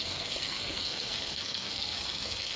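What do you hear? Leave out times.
Heavy rain falling steadily, splashing into standing water on a flooded concrete yard: an even, unbroken hiss with a few faint drip ticks.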